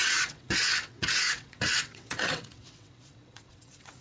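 Hands rubbing and sliding paper and a photo against cardstock: about five quick, loud rasping strokes in the first two and a half seconds, then it stops.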